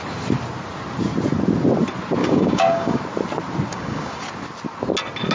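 Needle-nose pliers working the cotter pin out of a tie rod end's castle nut: light irregular metal scraping and small clicks, with a brief squeak about two and a half seconds in and a few sharper clicks near the end.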